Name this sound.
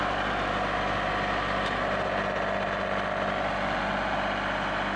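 tractor engine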